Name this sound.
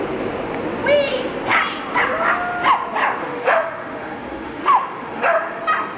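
dog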